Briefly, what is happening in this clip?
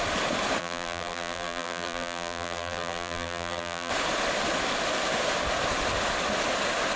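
Steady rushing of river rapids, a constant water noise that drops out briefly a few times.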